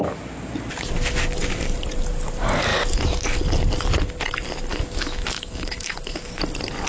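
Spicy schezwan noodles being slurped and chewed close to the microphone: a long slurp about two and a half seconds in and another near the end, with wet chewing and mouth clicks between. A short thump near the start.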